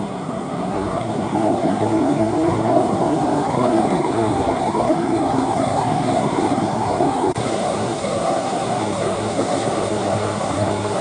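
Diesel engines of two Hino 500 dump trucks droning steadily as they run side by side. The sound shifts slightly about seven and a half seconds in.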